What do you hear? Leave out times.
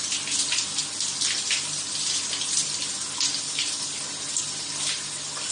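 Tap water running with small splashes.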